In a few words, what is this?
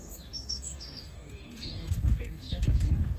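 bird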